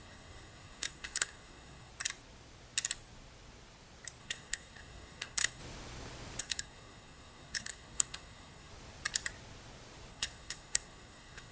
Sound effects > Objects / House appliances
A hand turbine radio dial turn ratcheting.